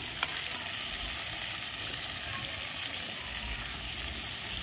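Steady hiss of a pot of rice and red beans in coconut milk cooking over a charcoal coal pot, with one light click about half a second in.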